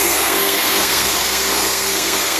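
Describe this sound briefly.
Northern Class 195 diesel multiple unit running, a low engine throb under a steady whine that slowly rises in pitch.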